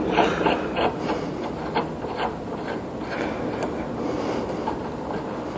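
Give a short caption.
A large taper tap being turned by hand to cut a 1-inch thread in aluminium pipe.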